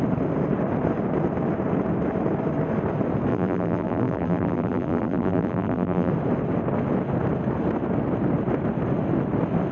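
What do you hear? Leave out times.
Motorcycle under way, recorded on the bike: a steady rush of wind over the microphone with the engine's drone underneath.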